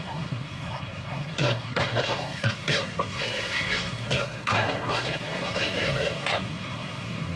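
Metal ladle stirring sardines in sauce in a metal wok, knocking and scraping against the pan about half a dozen times, over a faint frying sizzle.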